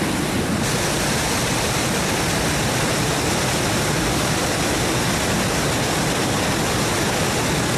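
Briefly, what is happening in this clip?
A rain-swollen waterfall, muddy floodwater rushing steadily down over rocks, with wind on the microphone.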